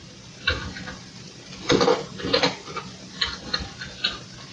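Keys clicking on a Commodore VIC-20 keyboard as a command is typed: about nine irregularly spaced keystrokes, the loudest about two seconds in.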